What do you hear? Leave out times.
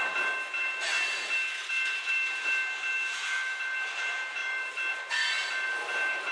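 Canadian Pacific freight cars rolling steadily past, their wheels clattering over the rails, with the grade crossing's warning bell ringing throughout as a steady high tone.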